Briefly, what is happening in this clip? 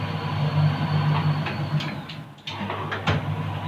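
Cooking at a gas stove: a saucepan and utensils clink and knock a dozen or so times over a steady low hum.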